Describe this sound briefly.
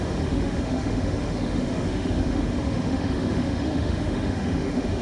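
Steady flight-deck noise of a Boeing 737-700 in descent: the even rush of airflow with the low hum of its CFM56 engines.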